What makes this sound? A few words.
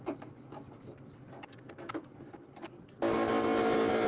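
air compressor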